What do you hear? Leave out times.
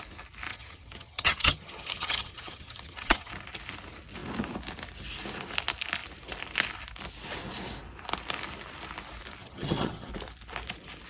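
Close-up crunching of pieces of chalk being bitten and chewed: irregular crisp snaps and crumbles, several sharp ones standing out above a softer grinding.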